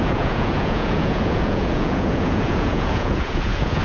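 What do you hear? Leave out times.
River whitewater rushing steadily, with wind buffeting the microphone.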